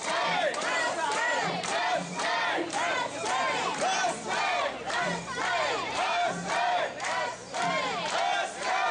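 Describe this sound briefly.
Mikoshi bearers shouting a rhythmic carrying chant in chorus as they carry the portable shrine. The many voices keep up a steady beat of short calls without a break.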